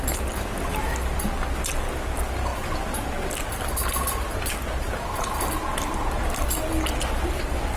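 Chewing and wet mouth smacks of someone eating soft paratha and curry by hand, picked up close on a clip-on microphone, with many short sharp clicks scattered throughout over a low steady hum.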